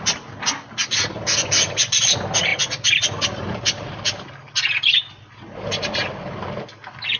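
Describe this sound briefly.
English budgerigars in an aviary chirping and chattering.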